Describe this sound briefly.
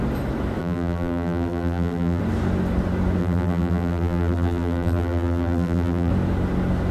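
Steady, loud hum of factory machinery.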